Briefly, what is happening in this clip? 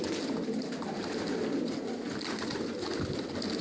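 Many domestic pigeons cooing together in a continuous overlapping murmur, with scattered short clicks.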